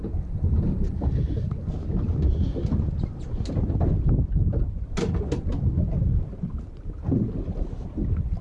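Wind buffeting the microphone in an open boat, a steady uneven low rumble, with a few sharp clicks and knocks from handling on deck, the clearest a little past halfway.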